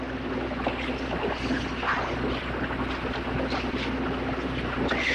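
Steady background noise of a lecture hall on an old cassette recording: hiss with a low, steady electrical hum and a few faint soft sounds.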